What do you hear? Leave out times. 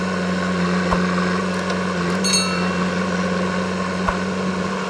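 JCB 3DX backhoe loader's diesel engine running steadily with a constant hum as the machine pushes mud with its front loader bucket.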